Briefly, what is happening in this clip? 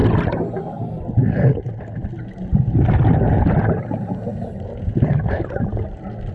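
Scuba diver's regulator underwater.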